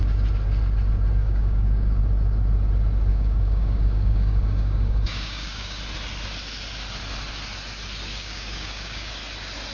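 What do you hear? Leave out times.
Steam locomotive 35028 Clan Line blowing off steam.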